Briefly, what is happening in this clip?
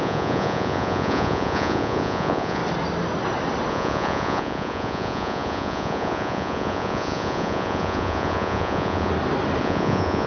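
Busy street traffic with double-deck trams and double-deck buses passing.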